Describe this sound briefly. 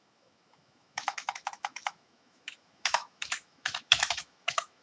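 Typing on a computer keyboard.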